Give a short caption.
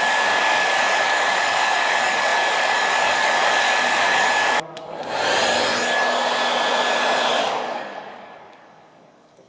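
Handheld hair dryer blowing hot air, a steady rushing noise with a thin high whine, used to warm a vinyl tank decal and soften its adhesive for peeling.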